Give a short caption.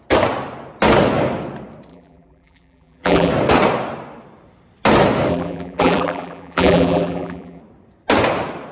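About twenty shots from an AR-15 rifle in 5.56, fired one at a time and in quick pairs, each with a long echoing tail from the indoor range.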